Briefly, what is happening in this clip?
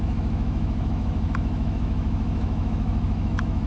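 Aston Martin DB11's engine idling steadily in Park, heard from inside the cabin, with a few faint clicks.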